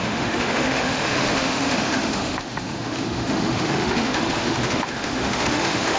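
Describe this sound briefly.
Model electric trains running on the layout's track.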